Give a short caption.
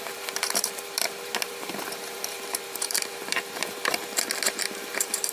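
Small screwdriver backing out the screws of a copper heat-pipe heatsink and fan on a mini PC's motherboard: irregular light metallic clicks and scrapes.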